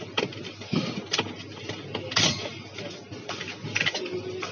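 Scattered plastic clicks and knocks from the push-pin fasteners of an Intel stock CPU cooler being twisted and pulled loose from the motherboard, with one louder snap about halfway through.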